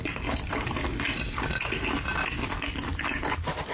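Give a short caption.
Close-miked eating sounds: wet chewing and mouth clicks, sipping liquid from a cup of Buldak ramen, and slurping its spicy noodles, with light clinks of chopsticks and plastic containers.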